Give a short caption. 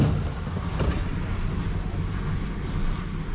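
Truck engine running at a steady idle, a low even hum heard from inside the cab, with a few faint knocks.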